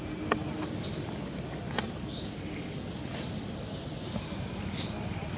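A small bird calling with short, high, falling chirps, five of them about one to one and a half seconds apart, over a steady low outdoor background.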